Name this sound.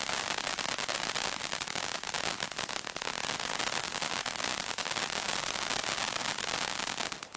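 firework fountain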